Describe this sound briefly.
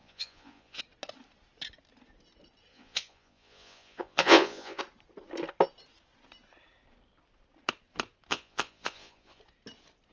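Light, scattered metal taps and clinks of farrier's tools.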